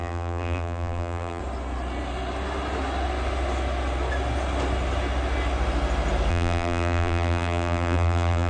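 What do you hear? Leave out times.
Diesel engines of a Cat excavator and a dump truck running steadily during loading, with a deep drone throughout.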